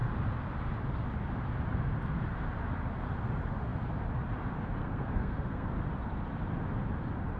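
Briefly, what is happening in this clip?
Steady outdoor ambience: a continuous low rumble and hiss with no distinct events.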